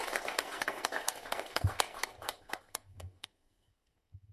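Small audience applauding, the clapping thinning out and dying away about three and a half seconds in. A few soft low thumps sound under it.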